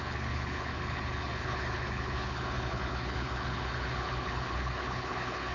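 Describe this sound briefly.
Diesel engines of truck-mounted mobile cranes running under load as they hoist a heavy shipping container. The engines are steady.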